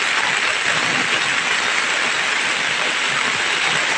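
Heavy rain falling steadily on hard wet surfaces, an even hiss with no let-up.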